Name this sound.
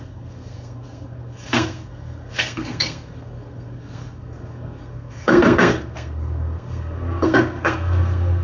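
wok and spatula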